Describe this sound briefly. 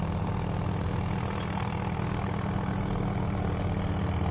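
MD 530FF helicopter flying in with a load slung on a long line.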